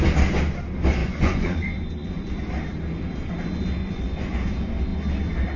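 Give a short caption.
Tram running on its rails, heard from inside the passenger car.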